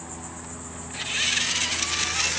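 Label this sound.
RC toy truck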